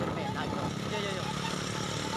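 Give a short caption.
Truck engines running close by as trucks roll past and pull in.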